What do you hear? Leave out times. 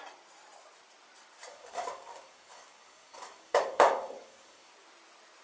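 Metal clinks and knocks from a tool striking a metal bucket: a handful of separate strikes.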